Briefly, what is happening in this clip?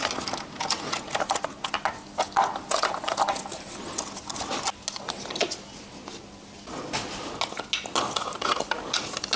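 Steel timing chain clinking and rattling as the new chain is fed by hand over the engine's sprockets and guides: irregular metallic clicks throughout.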